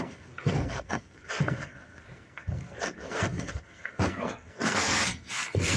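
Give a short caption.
Footsteps going down bare concrete stairs, an irregular run of steps and shoe scuffs mixed with rubbing from the handheld phone.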